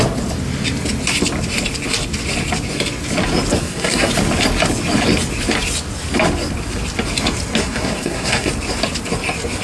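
Hand tools working on metal: irregular clicks and knocks over a low rumble, with a sharper knock near the start and another about two-thirds of the way through.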